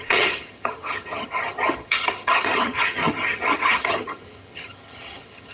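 Chalk scratching on a small wooden-framed chalkboard as a baby scribbles: a few hard strokes about two a second, then quicker, lighter scratching that stops about four seconds in.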